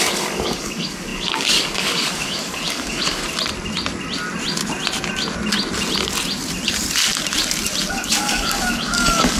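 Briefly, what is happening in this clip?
Small birds chirping.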